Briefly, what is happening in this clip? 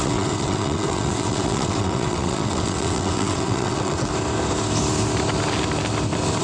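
Honda 150 hp four-stroke outboard motor running steadily at towing speed.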